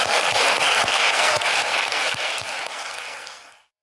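Audience applause with individual hand claps standing out. It fades steadily and cuts off to silence near the end.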